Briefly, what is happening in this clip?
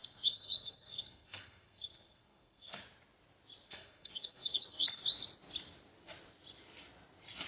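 European goldfinch singing from a wire cage.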